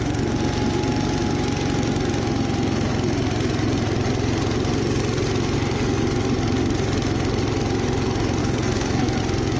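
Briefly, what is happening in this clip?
1972 Gravely Commercial 10A walk-behind tractor's 10 hp Kohler K241 single-cylinder engine running steadily under load while blowing snow.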